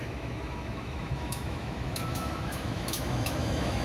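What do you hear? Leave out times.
Diesel-electric locomotive approaching and passing close by, its engine rumble growing louder, with scattered sharp clicks from the wheels on the track.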